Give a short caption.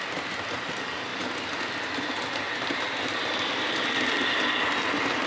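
MTH O-scale model train, Long Island Rail Road DD1 electric locomotives pulling passenger cars, rolling along the track with a steady rumble and clatter of wheels on rail.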